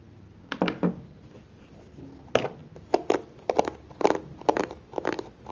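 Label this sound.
scissors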